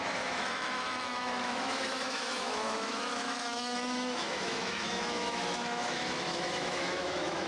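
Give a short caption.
A field of small dirt-track stock cars running laps together, many engines overlapping, their pitches rising and falling as the cars pass through the turns.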